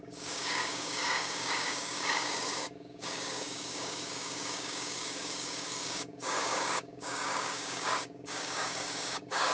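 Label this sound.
airbrush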